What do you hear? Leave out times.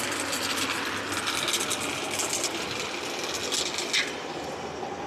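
Ecovacs Deebot robot vacuum running on a tiled floor.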